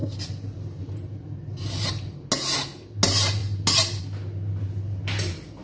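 Metal spatula scraping fried chillies and tomatoes out of a wok into a stone mortar: a few light clicks, then a run of about five short scrapes in the middle.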